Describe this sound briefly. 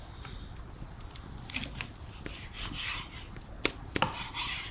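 Chef's knife slicing between the ribs of a rack of lamb on a wooden cutting board: short rasping cutting strokes.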